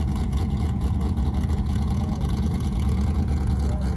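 Off-road sand car engines running steadily, a constant low rumble.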